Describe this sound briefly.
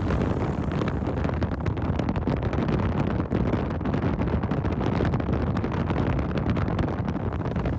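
Motorcycle riding at speed: a steady, loud rush of wind on the microphone over the rumble of engine and road.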